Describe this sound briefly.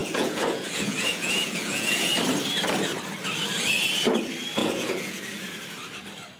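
Brushed electric motors and drivetrains of two radio-controlled monster trucks racing, whining with a pitch that rises and falls as the throttles are worked.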